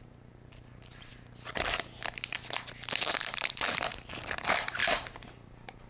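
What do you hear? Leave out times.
Foil trading-card pack wrapper being torn open.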